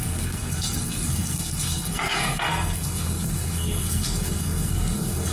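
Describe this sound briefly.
Batter-coated chicken patties frying in hot oil in a pan: a steady sizzle.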